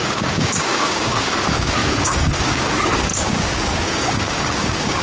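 Footsteps on a dirt trail while walking a dog, with a steady outdoor hiss. Short, high chirps come now and then, about once a second.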